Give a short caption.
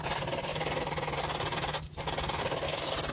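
A hand file rasping back and forth across the sole of a high-heeled shoe, roughening the traced area so an adhesive heel pad will stick. The filing stops briefly now and then and starts again.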